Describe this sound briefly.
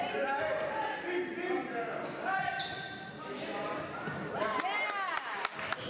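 Basketball being dribbled on a hardwood gym floor, with sharp bounces, sneakers squeaking on the court and voices on the court and in the stands, all echoing in the gym.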